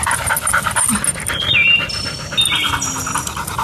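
Yellow Labrador retriever panting in quick, short breaths.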